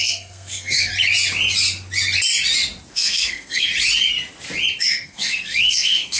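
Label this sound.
parrots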